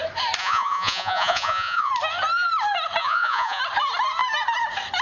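Several young women laughing hard together, high-pitched giggles and shrieks of laughter overlapping without a break.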